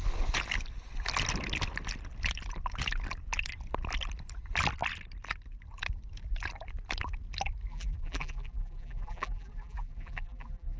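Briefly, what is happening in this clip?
Camera noise from a GoPro HERO4 Silver strapped to a running Dutch Shepherd's harness: a steady low rumble of the dog's movement.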